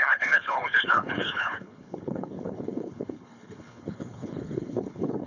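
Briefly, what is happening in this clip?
Emergency dispatch radio traffic from a scanner: several bursts of narrow, tinny voice transmissions.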